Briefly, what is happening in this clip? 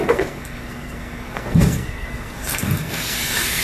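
Cardboard shipping box being opened by hand.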